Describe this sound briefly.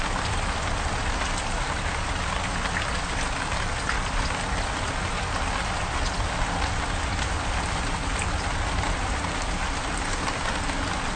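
Steady rain falling on several kinds of surfaces, an even hiss with a few sharper drop taps scattered through it.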